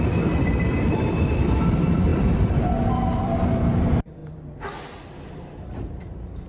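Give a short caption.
Subway train running on its rails.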